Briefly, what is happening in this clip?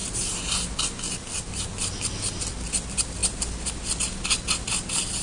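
Stiff paintbrush bristles scrubbing back and forth over a miniature model's wall in a heavy dry brush.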